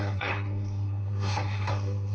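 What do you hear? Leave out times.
Kitchen knife chopping leek and spring onion on a wooden cutting board.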